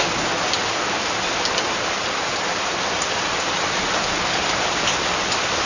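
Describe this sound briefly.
Steady rain falling.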